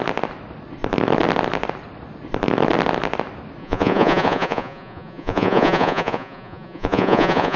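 Fireworks firing in repeated volleys, each a cluster of sharp pops and crackling, coming about every one and a half seconds.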